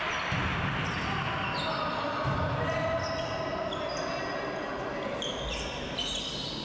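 Volleyball players' shoes squeaking repeatedly on an indoor court floor during a rally, many short high squeaks, with a few dull thuds from ball contacts and footfalls.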